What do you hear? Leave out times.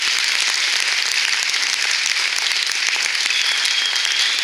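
A moment of near silence.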